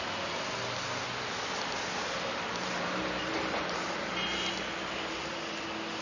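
City street traffic: a steady mix of cars, buses and trucks running along a busy avenue, with low engine hum underneath.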